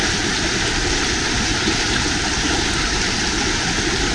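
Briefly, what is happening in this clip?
Mountain stream rushing steadily over rocks in a tunnel under snow.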